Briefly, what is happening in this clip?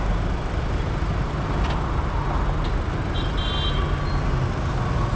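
Road traffic on a busy city highway, heard from a moving vehicle: a steady rumble of engines and tyres. A few brief high-pitched tones sound over it.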